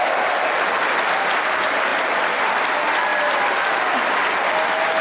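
A large hall audience applauding: dense, steady clapping from many people at once.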